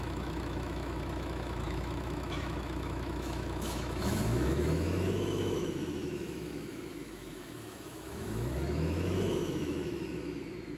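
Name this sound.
diesel engine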